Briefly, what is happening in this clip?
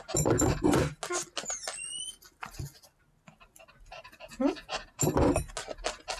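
A dog whines.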